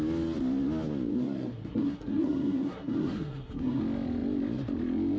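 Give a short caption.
Gas Gas EC 250 two-stroke enduro bike being ridden over rough ground. The engine revs rise and fall over and over as the throttle is opened and closed, with a few brief drops off the throttle.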